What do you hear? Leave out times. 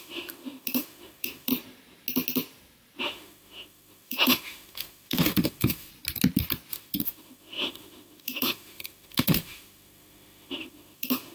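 Computer mouse clicks and keystrokes on a keyboard: short, sharp clicks at an uneven pace, some coming in quick runs.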